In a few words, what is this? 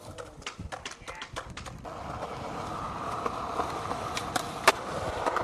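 skateboard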